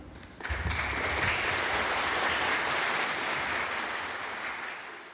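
Audience applauding, starting sharply about half a second in and cut off abruptly near the end.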